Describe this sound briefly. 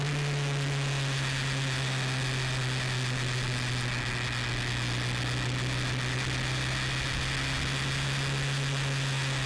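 Benelli TRK 502's parallel-twin engine running steadily at cruising speed under a loud rush of wind and road noise.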